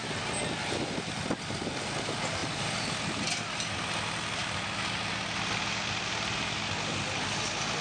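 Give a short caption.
Survival Research Labs' Big Arm machine, its engine running steadily under load as it drives the hydraulic arm, with scattered metallic clanks as the steel frame swung on its cable strikes the ground.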